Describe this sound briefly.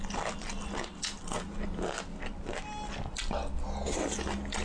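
Close-miked chewing of lemon chicken feet.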